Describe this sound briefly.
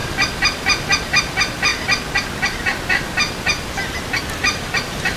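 Geese honking.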